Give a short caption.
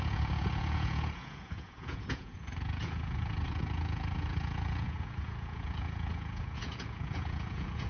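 Swaraj diesel tractor engine running under load as it pulls two loaded straw trailers.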